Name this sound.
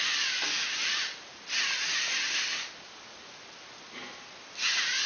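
robot motor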